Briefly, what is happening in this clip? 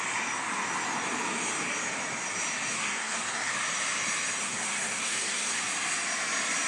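Bombardier Challenger 300's twin Honeywell HTF7000 turbofans running at taxi power: a steady jet engine sound with a thin high whine over it, swelling and easing slightly as the jet moves and turns.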